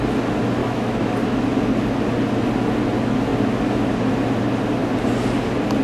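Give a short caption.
Steady low hum of running kitchen machinery or ventilation.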